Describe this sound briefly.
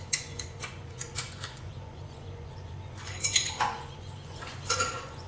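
Light metallic clicks and clinks of steel wrenches working a tappet and its adjusting screw on a Willys F-134 Hurricane engine while the exhaust valve lash is set with a feeler gauge.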